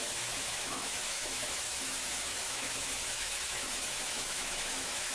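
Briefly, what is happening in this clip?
Chopped vegetables sizzling in oil in a steel kadhai while a wooden spatula stirs and scrapes them: a steady frying hiss with a few light knocks of the spatula.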